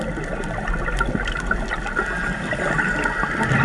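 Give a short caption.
Underwater sound picked up through a diving camera: a scuba diver's regulator breathing.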